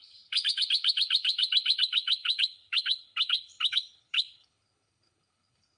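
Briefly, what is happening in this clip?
Caged decoy bulbul (merbah lekir) singing.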